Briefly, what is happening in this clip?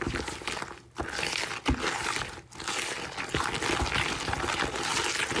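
A bare hand kneading and smearing a soft, creamy mixture of margarine, sugar and egg in a bowl: irregular squishing strokes with short pauses between them.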